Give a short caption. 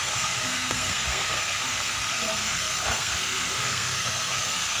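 Steady hiss with a faint low hum beneath it, unchanging throughout.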